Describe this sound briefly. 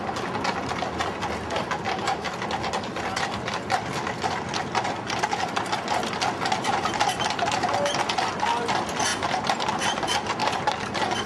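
Horses' hooves clip-clopping on a tarmac road, with the rattle of horse-drawn carriage wheels rolling.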